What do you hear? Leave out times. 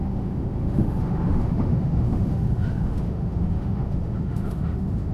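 Nagasaki Electric Tramway Series 202 tram, a 1950 Nippon Sharyo car with resistor control, running along the line: a steady rumble of wheels on rail with occasional sharp clicks.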